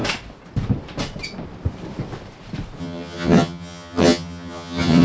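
Folding camp cot being unfolded: its metal frame knocks and clatters several times, with two loud knocks a little past halfway, then the fabric bed rustles as it is pulled open.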